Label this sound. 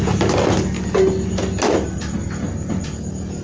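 exhaust fan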